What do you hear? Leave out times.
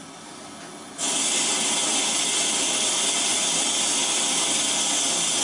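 Mains water hissing through the open filling-loop valve into a combi boiler's sealed central heating system to raise its pressure.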